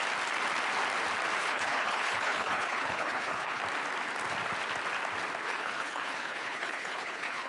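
Audience applause, a dense clapping that swells quickly at the start, holds steady, and dies away near the end.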